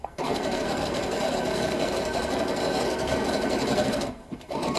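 Brother ST150HDH sewing machine stitching a seam through knit T-shirt fabric. It runs steadily for about four seconds, stops briefly, then starts again near the end with a rising whine as the motor speeds up.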